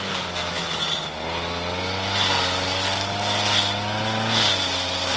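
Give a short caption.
Engine-driven brush cutter running while mowing tall grass, its engine note rising and falling as the throttle is worked.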